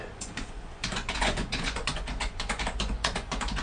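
Computer keyboard typing: a fast run of key clicks, densest from about a second in, as a name is typed.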